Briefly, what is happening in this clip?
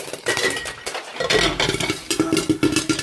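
Popcorn kernels popping in a covered pot: rapid, irregular pops and clinks against the pan and its glass lid.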